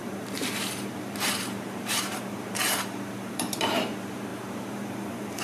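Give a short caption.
Table knife spreading jam on toast: a series of short scraping strokes of the blade across the toasted bread, most of them in the first two-thirds, over a steady low hum.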